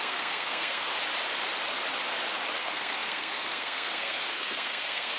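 Steady rush of water from a rocky mountain stream and the waterfall that feeds it.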